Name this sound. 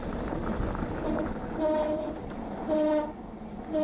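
disc brake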